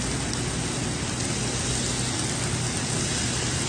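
Egg and pancake batter sizzling steadily in a frying pan over medium heat.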